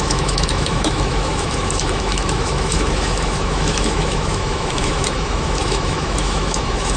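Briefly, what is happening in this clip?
A small plastic spoon stirring sequins, beads and glitter in a glass dish: irregular light clicks and ticking patter as the pieces and spoon tap the glass, over a faint steady hum.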